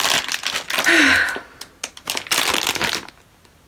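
Crinkling of a plastic toy bag as it is picked up and handled, in several bursts over about three seconds, with a sigh. It goes quiet shortly before the end.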